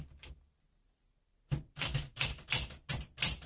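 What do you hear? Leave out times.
Smith-Corona Galaxie Deluxe manual typewriter being typed on fast, a quick steady run of crisp keystroke and typebar clacks.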